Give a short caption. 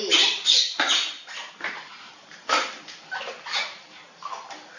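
Baby monkey whimpering and squeaking in short calls, among sharp clicks and knocks of a formula tin and plastic baby bottles being handled.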